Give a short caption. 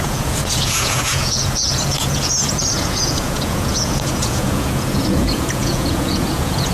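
A large flock of small birds calling together: a dense, continuous chatter of short high chirps, faint, over a low steady hum.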